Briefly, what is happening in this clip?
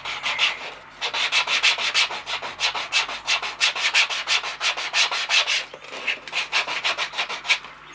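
Hand sanding of the super-glued end of a 30 thou plasticard cylinder with a sanding strip.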